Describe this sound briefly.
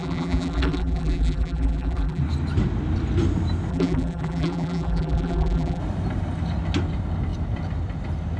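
Diesel engine of heavy earth-moving machinery running steadily.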